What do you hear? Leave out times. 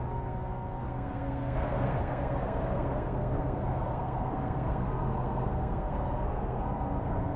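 Hummer H1 cruising on a freeway with the top down: a steady engine drone over road and wind noise.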